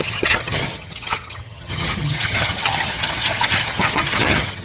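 Mud and water sloshing and splattering as clumps of water hyacinth are pulled up by their roots from a shallow muddy pool, in a run of short wet splashes.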